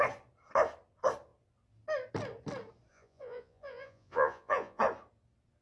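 A woman's voice imitating a dog, giving about a dozen short barks in quick, uneven succession.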